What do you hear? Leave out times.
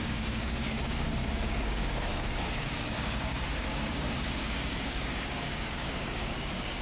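Steady rain falling.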